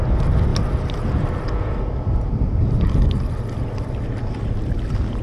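Wind buffeting the camera microphone while a spinning reel is cranked to bring in a hooked fish. The fish splashes at the water's surface in the second half.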